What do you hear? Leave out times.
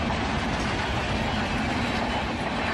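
Indian Railways express passenger trains passing each other at speed.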